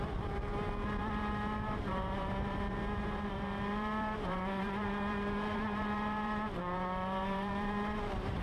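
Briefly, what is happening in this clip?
Two-stroke shifter kart engine, heard close up from on board.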